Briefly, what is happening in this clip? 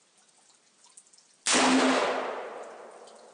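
Rifle shots at an outdoor range.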